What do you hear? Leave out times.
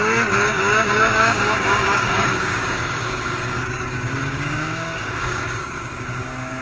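Snowmobile engine running on board as the sled rides through snow, revving up and down with the throttle.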